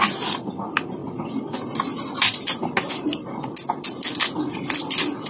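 Garlic cloves being trimmed with a small kitchen knife and peeled by hand: irregular crisp crackles and clicks of papery skin and blade, over a steady low background noise.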